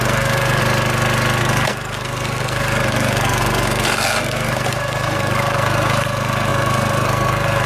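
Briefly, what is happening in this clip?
A small 5-horsepower Briggs and Stratton engine running a log splitter, a steady drone whose pitch sags briefly several times as the splitter's ram takes load.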